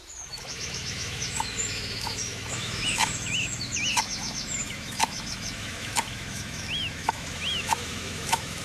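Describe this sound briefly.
Birds chirping over a steady low rumble and many sharp knocks or clicks.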